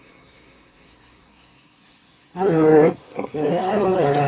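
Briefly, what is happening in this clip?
Wild animal calls.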